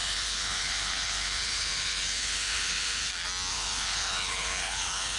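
Electric beard trimmer buzzing steadily as it clips hair at the side of the head. Its hum dips briefly in pitch about three and a half seconds in.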